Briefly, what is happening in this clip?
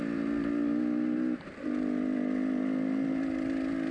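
A motor vehicle engine running hard at high revs.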